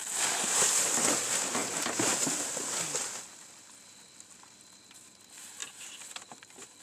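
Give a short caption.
Plastic bags and bubble-wrap packaging crinkling and rustling as they are rummaged through by hand.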